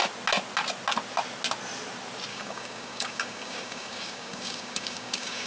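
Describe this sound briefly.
A metal spoon clicking and scraping against a plastic tub of thick sour cream, with eating sounds.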